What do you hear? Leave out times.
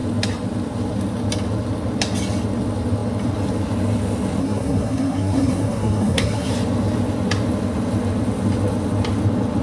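A steady low hum with about seven light clicks and taps spread through it, as cooking utensils touch the pan of salmon on the stove.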